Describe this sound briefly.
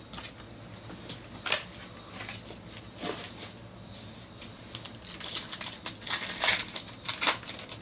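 Hands opening a small cardboard trading-card box and tearing open a foil card pack.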